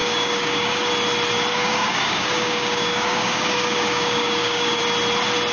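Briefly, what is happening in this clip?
Canister vacuum cleaner running steadily, its nozzle worked over sheepskin Ugg boots: an even rushing hiss with a steady whine that wavers briefly now and then.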